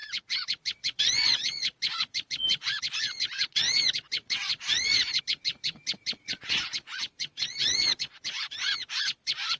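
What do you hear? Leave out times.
Bird-lure recording of small songbirds calling in agitation: prenjak lumut calls mixed with mangrove whistler (kancilan bakau) and sunbird (sogon) calls. A fast, unbroken run of sharp high chirps.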